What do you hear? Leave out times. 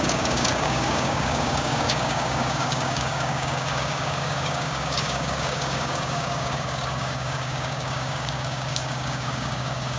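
International 300 Utility tractor's four-cylinder engine running steadily while it pulls a PTO-driven rotary mower through grass.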